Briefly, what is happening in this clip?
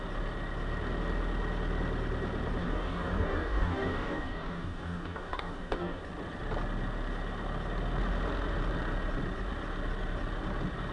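An off-road 4x4 driving over rough dirt tracks, heard from inside the cabin: its engine runs with a loud, constant rumble, mixed with a dense clatter from the vehicle bouncing over the ground.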